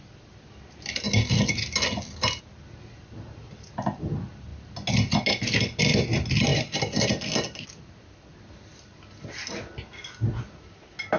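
Chopsticks clicking and scraping on a ceramic plate and crackling against crisp panko-crumbed fried chicken as pieces are set down and stacked. The sound comes in two spells of quiet clatter, followed by a few single taps near the end.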